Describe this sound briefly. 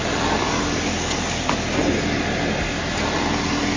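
Janilink carpet extractor running steadily with its motor hum while the wand works the carpet.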